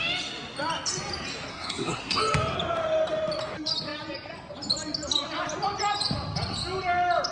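A basketball being dribbled on a hardwood gym floor, with players and spectators shouting and calling out throughout.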